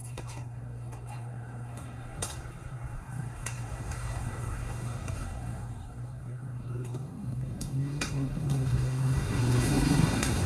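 Metal spoons and forks clinking and scraping on ceramic plates during a meal, in scattered short clicks. A steady low hum runs underneath, and the background grows louder near the end.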